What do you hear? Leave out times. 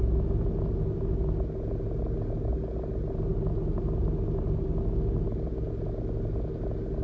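A car engine idling steadily, heard from inside the car's cabin.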